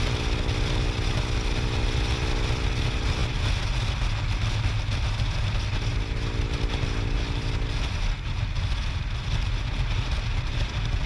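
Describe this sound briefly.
Motorcycle engine running steadily at road speed under heavy wind rush over the microphone.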